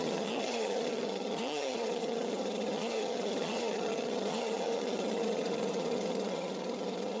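Chainsaw engine running and being revved repeatedly, the pitch rising and falling about once a second, then holding more evenly for the last few seconds.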